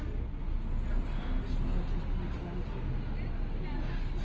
Gloucester Rd./Chain Alley, Oxford - bus station ambience
waiting for someone at Oxford bus station
(Sony D50, OKM2)
Oxford, Oxfordshire, UK, 11 March, 14:20